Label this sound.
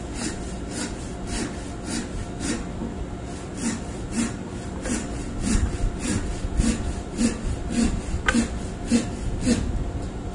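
wood rasping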